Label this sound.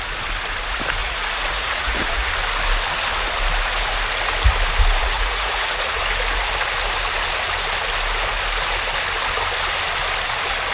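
stream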